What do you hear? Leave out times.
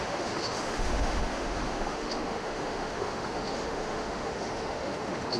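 A mountain stream rushing steadily over rocks, with short high chirps now and then and a few low bumps.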